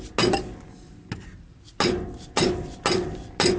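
A hammer strikes a wooden block held against the grease cap of a Dana 44 front axle hub, driving off the stuck cap. There are six sharp blows in an uneven rhythm, with a pause of more than a second after the second blow, and each blow is followed by a brief metallic ring from the hub.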